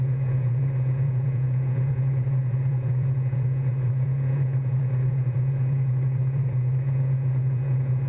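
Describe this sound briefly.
Wake boat's inboard engine running at a steady speed, a constant low drone, over the rush of the churning wake water.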